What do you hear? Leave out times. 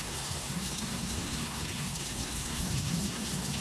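Small backyard waterfall trickling and splashing steadily over stacked stones into a pond.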